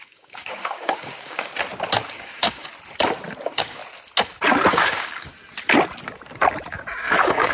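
Shovels digging in a shallow, icy creek: the blades scrape and knock, and slush and water are scooped out with repeated splashes about once a second.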